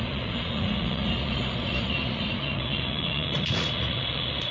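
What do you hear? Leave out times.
Steady road and engine rumble of a moving car, heard from inside the car.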